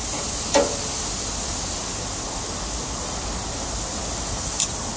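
Steady hiss of pork belly sizzling on a hot gas grill, with a sharp clink of metal tongs on the grate about a second in and a lighter click near the end.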